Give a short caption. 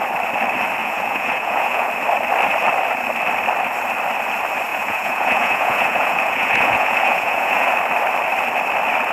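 Dynastar skis sliding and scraping over packed, groomed snow in a steady hiss, with occasional small clicks and knocks from the skis. The sound is heard close up from a camera strapped to the ski boot.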